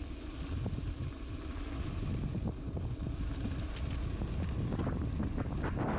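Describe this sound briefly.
Wind buffeting the microphone of a camera on a mountain bike, together with the steady rumble of tyres rolling over a dirt trail.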